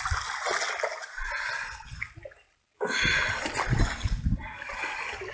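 Water splashing and lapping, with a low rumble coming in gusts. The sound drops out completely for about half a second near the middle.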